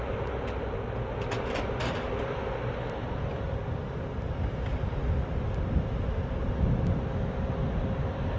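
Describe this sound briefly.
Cat 304D mini excavator running steadily while it works, with a steady whine over the engine.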